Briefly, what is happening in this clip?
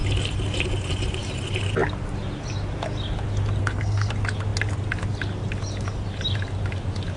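New motor oil pouring steadily from a plastic jug through a funnel into a car engine's oil filler.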